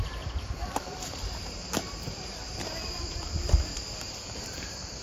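Steady, high-pitched insect drone from the trees, coming in about a second in and holding until near the end, with a few sharp clicks over a low outdoor rumble.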